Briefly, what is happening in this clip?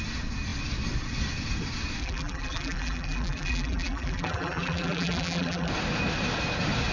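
Farm machinery running steadily.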